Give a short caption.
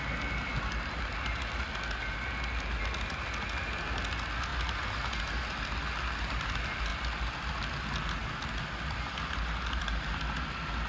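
HO scale model freight cars rolling past on the track: a steady rattle of small metal wheels with many fine clicks, over a low rumble.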